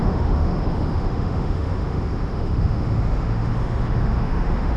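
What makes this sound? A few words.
road traffic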